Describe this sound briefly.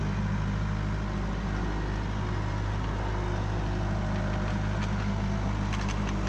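1992 Case 1845C skid steer loader's diesel engine running steadily as the machine is driven about.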